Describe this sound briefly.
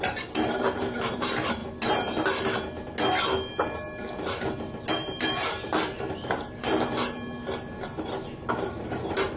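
Flat steel spatula scraping and clinking against a stainless steel kadai, stirring poppy seeds as they dry-roast without oil, with the pan ringing after the strokes.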